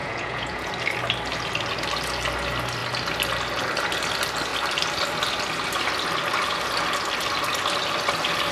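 Small whole fish frying in hot mustard oil: a steady sizzle full of small crackles and spits, growing gradually louder as more fish go into the pan.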